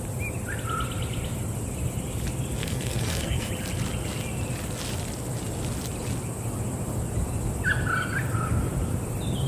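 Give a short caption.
Nature ambience of birds calling.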